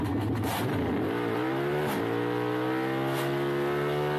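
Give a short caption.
Racing engine running rough with occasional sharp pops.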